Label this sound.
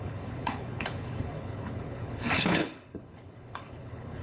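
dishes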